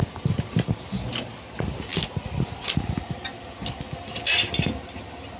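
Irregular light clicks and knocks of wooden toy pieces being handled on a toddler's activity cube, a few sharper knocks about four and a half seconds in.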